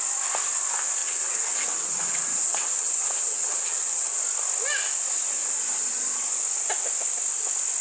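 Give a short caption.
Steady, high-pitched buzzing of an insect chorus, with faint scattered clicks and rustles.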